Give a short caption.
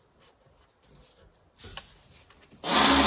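Hands and a flathead screwdriver working at a car's steering wheel.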